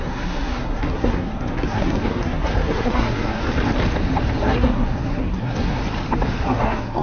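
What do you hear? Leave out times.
Wind rushing over the microphone and mountain bike tyres rumbling down a dirt trail, with a steady run of rattles and knocks from the bike over the bumps.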